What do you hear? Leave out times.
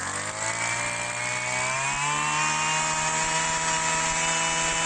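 Small brush cutter engine idling.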